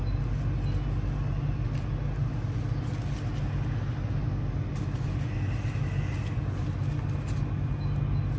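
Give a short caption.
A steady low background rumble, even throughout, with a few faint light clicks over it.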